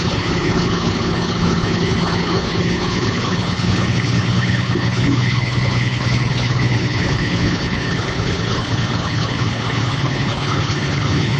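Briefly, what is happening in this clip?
Fishing boat's engine running steadily, an even unbroken hum.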